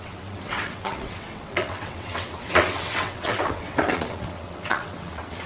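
Footsteps and knocks on a hard floor, about one a second and uneven in strength, over a faint steady low hum.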